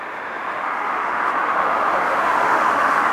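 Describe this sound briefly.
A vehicle passing by.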